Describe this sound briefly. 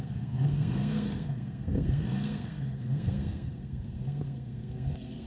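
UMS R7 90cc seven-cylinder radial engine in a large-scale RC Stinson Reliant, running on the ground in one of its first runs. The throttle is worked up and down over and over, the engine note rising and falling.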